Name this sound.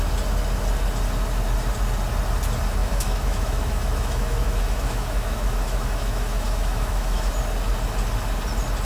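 car engine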